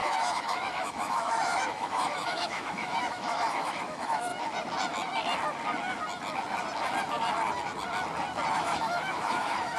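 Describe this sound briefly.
A large flock of greater flamingos calling continuously, a dense chatter of many overlapping calls.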